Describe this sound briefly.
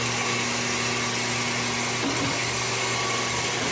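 Steady motor hum of a KitchenAid stand mixer beating egg whites at medium speed, with a microwave oven running.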